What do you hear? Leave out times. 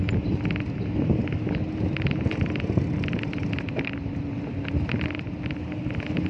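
Riding noise from a bicycle on asphalt: wind on the microphone and tyre rumble, with a rapid, uneven rattle of clicks and a steady low hum underneath.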